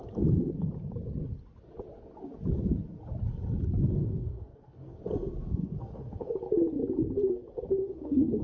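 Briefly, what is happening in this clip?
Muffled underwater water noise picked up by a submerged camera.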